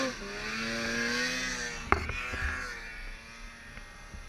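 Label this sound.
snowmobile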